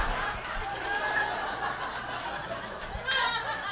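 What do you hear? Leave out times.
Comedy-club audience laughing after a punchline.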